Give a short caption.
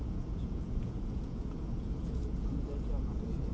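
City bus engine idling with a steady low rumble, heard from inside the cabin, with voices talking in the background.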